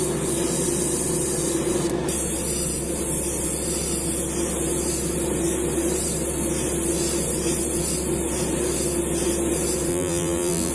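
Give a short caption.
Airbrush spraying paint onto a jerkbait.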